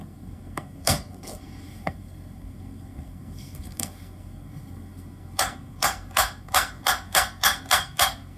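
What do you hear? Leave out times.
A sharp click.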